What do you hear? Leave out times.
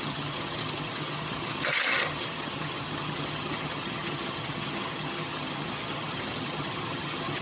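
Steady low background hum.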